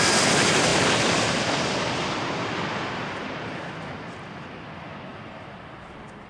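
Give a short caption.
F-16 fighter jets taking off, two passes one after the other.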